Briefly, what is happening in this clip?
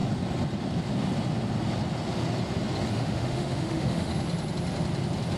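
Case IH Puma tractor's diesel engine running steadily as it drives past towing a header trailer.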